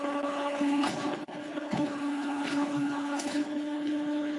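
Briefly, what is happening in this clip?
A brush working adhesive onto a boot's sheepskin lining, a soft rushing sound over a faint steady hum.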